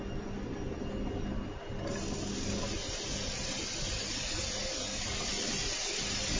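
Strips of red bell pepper tipped into a hot oiled frying pan: a sudden sizzle of frying starts about two seconds in and carries on as a steady hiss.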